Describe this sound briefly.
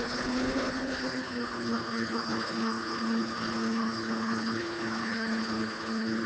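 V-tail quadcopter's electric motors and propellers buzzing steadily, heard from a camera mounted on the frame.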